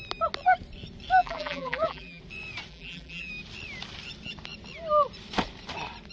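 Birds calling, many short arching chirps repeated over faint outdoor background, with a single sharp knock a little before the end.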